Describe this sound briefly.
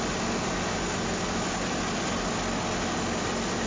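Interior running noise of an NS-74 rubber-tyred metro car moving through a tunnel: a constant rush of tyre and tunnel noise with a steady low hum underneath.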